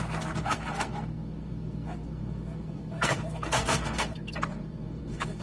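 Wooden spoon stirring chicken broth into a butter roux in a metal skillet, with light scraping and a cluster of sharp knocks about three to three and a half seconds in.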